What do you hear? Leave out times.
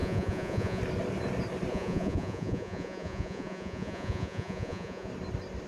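DH-350 track maintenance vehicle moving away along the line, its low engine and running rumble slowly fading.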